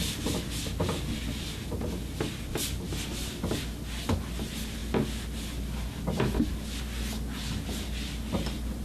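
Cloth wiping plastic chair seats and backs: repeated rubbing strokes with scattered clicks and a few knocks, the loudest about five seconds and six and a half seconds in.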